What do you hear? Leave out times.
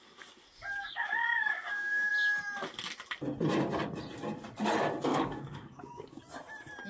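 Domestic chickens clucking in a long, fast run of calls.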